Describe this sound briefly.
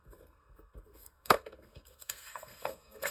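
Paper pages from an old book being handled and sorted, soft rustling with a few sharp taps.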